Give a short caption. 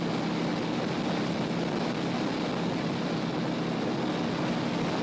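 Motorcycle engine running steadily at road speed, buried in loud wind rush on the microphone.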